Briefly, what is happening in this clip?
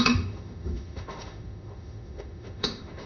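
Metal spoon clinking and scraping against a ceramic plate of rice and fish.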